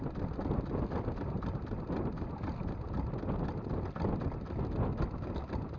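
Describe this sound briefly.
Steady rushing noise of wind buffeting the microphone and choppy sea around a small open fishing boat.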